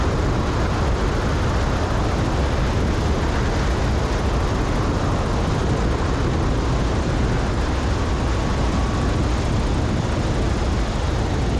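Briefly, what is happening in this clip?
Steady rush of wind over a camera on the wing strut, mixed with the low drone of a 180 hp Cessna 172's engine and propeller at reduced power on final approach and landing.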